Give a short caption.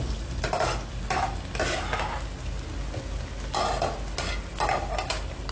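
Kitchen clatter: utensils knocking and scraping against pots and dishes.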